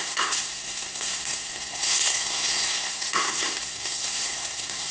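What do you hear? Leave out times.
Chicken sausages sizzling steadily in hot olive oil in a nonstick frying pan as they brown. A few sharp clicks come as metal tongs turn them in the pan.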